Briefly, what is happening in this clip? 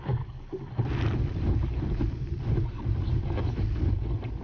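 Wind buffeting the microphone of a camera on a sailing dinghy, with water rushing and splashing against the hull as the boat sails fast in a fresh breeze.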